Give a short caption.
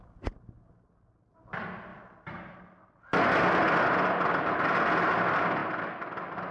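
A few sharp isolated clicks.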